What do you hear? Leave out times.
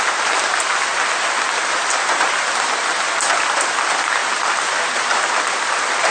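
Steady rain falling, an even hiss with no let-up. Now and then a sharper single drop hit stands out.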